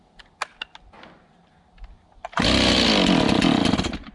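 A few light clicks as the Stihl two-stroke chainsaw is readied, then it is pull-started cold and catches about two and a half seconds in. It runs loudly for about a second and a half, then dies.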